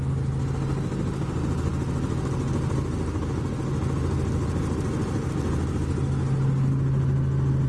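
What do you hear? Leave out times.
Helicopter in flight, heard from inside the cabin: a loud, steady engine and rotor drone with a strong low hum that does not change.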